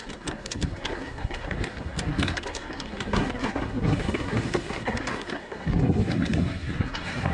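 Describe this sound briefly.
Mountain bike ridden fast downhill on a dirt trail.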